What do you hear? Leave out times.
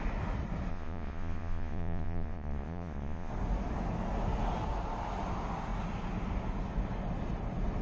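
Steady wind and road noise of a Ford Expedition driving at highway speed, picked up by a camera mounted outside on the windshield: an even rumble and rush with no breaks.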